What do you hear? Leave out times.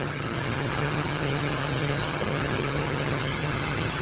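Diesel engine of a bus running as it pulls slowly away through standing water.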